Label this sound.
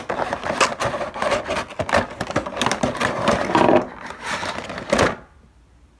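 plastic packaging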